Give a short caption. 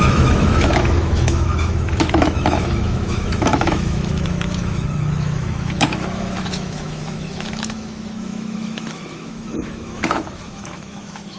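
A vehicle engine rumbles steadily.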